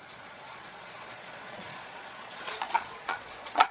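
A steady hiss with a handful of sharp clicks and knocks from handling things at a bike's handlebar; the clicks come in the last second or so, and the last one is the loudest.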